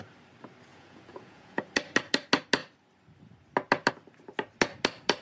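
Sharp wooden knocks in two quick runs, about five strikes, a pause, then about seven more: a wooden chair upright being knocked down into its joint in the curved base.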